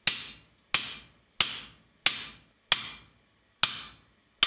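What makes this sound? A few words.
hammer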